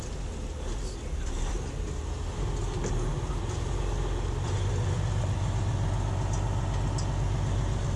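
Semi truck's diesel engine running at low speed, heard from inside the cab as the rig creeps onto a truck scale; the low rumble grows louder about four seconds in.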